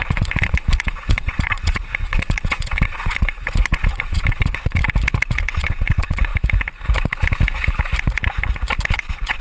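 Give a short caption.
Downhill mountain bike ridden fast down a rough dirt trail, heard from a helmet-mounted camera: heavy wind rumble on the microphone with a constant rapid clatter and knocking of the bike over bumps and rocks.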